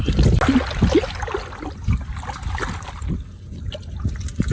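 Irregular splashing and trickling of muddy water as fish are shaken from a dripping woven net scoop into a pot, with people wading in shallow floodwater. The splashing is busier in the first couple of seconds, then quieter.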